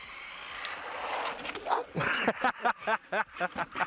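A man laughing in a quick run of short bursts, about five a second, starting about halfway through. Under it is a faint hiss from the electric RC drift car's motor and tyres on wet asphalt.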